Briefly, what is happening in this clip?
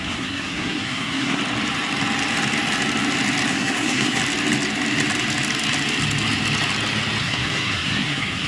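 Model train running on a layout: a steady whirr from the locomotive's small electric motor and the wheels rolling on the track.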